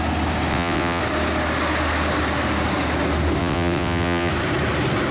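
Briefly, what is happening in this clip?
Adelaide Metro diesel railcar running at the platform with a steady engine hum.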